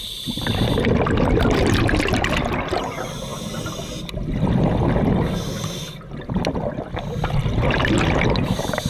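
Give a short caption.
Scuba diver breathing underwater through a regulator.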